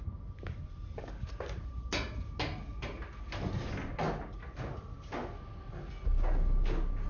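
Regular knocks, about two a second, over a steady high hum. About six seconds in comes a sudden deep boom that fades over about a second.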